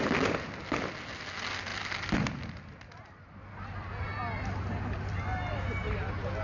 Content warning
I made the recording in the town of Denholm in Scotland. In the recording you can hear fireworks, firecrackers. You can also hear the sounds of conversations in the crowd, screams of children, the sounds of a burning fire.On November 5 this year people across the UK light bonfires, let off fireworks, and burn effigies of a man named Guy Fawkes. The reason we do this is because it’s the anniversary of the Gunpowder Plot (1605); a failed attempt to blow up the Houses of Parliament in London by a group of dissident Catholics.
explosion, rockets, fire-crackers, boom